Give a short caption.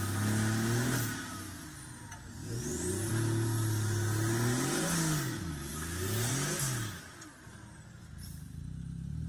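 Off-road 4x4 engines revving hard again and again, the pitch repeatedly rising and falling as the vehicles work through a steep muddy gully.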